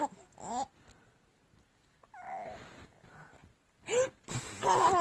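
A young baby cooing and squealing in a few short, high-pitched sounds with quiet gaps between, the loudest near the end.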